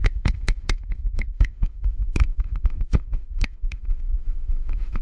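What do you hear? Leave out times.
Handling noise from a GoPro Hero 4 strapped to a small dog's back: irregular sharp clicks, knocks and scrapes as the housing rubs and bumps against the dog's fur while it moves, over a steady low rumble.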